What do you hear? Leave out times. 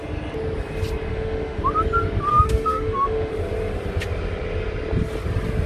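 Wind rumbling on the microphone, with a steady droning hum underneath.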